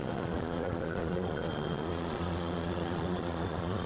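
Electric low-floor tram running past on curved track: a steady rumble of wheels on rail, with a faint high wheel squeal now and then.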